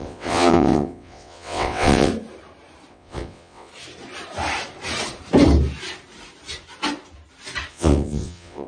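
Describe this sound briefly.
Cardboard box being opened and unpacked by hand: card flaps and packing inserts rubbing, scraping and rustling, with a few louder bumps as the long pole outboard is lifted out.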